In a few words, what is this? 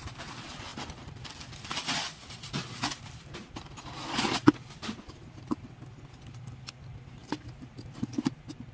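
paper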